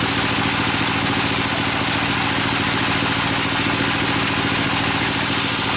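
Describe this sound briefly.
Band sawmill running and cutting a long, bone-dry teak log: a steady machine hum under a dense hiss from the blade in the wood.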